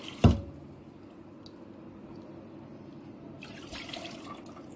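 Thick, freshly ground green masala liquid pouring and dripping from a steel mixer-grinder jar into a non-stick pan, with a sharp knock about half a second in.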